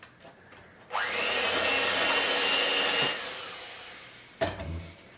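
Electric hand mixer beating butter and powdered sugar: the motor starts a little after a second in, its whine rising to speed and then holding steady for about two seconds before it fades away. A short knock follows near the end.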